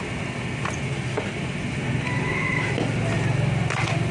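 Sharp plastic clicks and knocks of handheld power tools being picked up and handled, four or five separate clicks, over a faint low hum that grows a little stronger in the second half.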